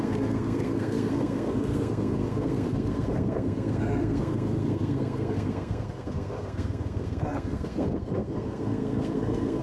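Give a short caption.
Motorcycle engine running steadily while riding at low speed.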